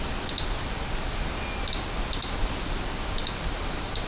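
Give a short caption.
Computer mouse clicking.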